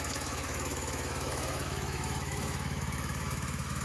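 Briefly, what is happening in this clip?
Portable sawmill's engine running steadily at an even speed.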